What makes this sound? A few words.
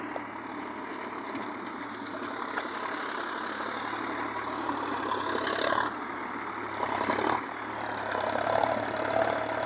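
tractor engine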